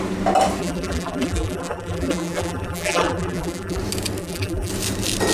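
Kitchen work noise: a knife cutting a small white onion on a plastic cutting board, with scattered knocks and clatters of utensils and dishes, over a steady low hum.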